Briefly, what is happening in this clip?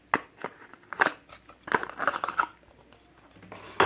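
Small round plastic slime containers handled and opened by hand: scattered sharp clicks and taps of plastic lids and tubs.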